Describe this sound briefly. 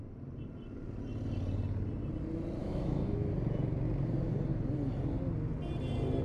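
Sport motorcycle (superbike) engine revved again and again, its pitch sweeping up and falling back, with short throttle blips between stretches of steady idle.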